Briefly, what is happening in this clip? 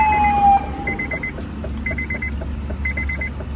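A siren winding down.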